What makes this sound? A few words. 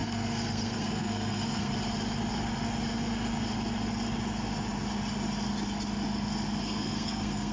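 bulldozer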